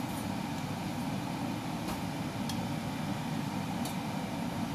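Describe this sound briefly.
Steady low mechanical hum under a few light clinks of metal tongs against a nonstick frying pan as raw beef slices are laid in.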